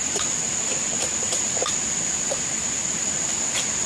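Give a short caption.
A steady high-pitched drone, typical of insects, with a dozen or so sharp clicks and taps scattered at irregular intervals.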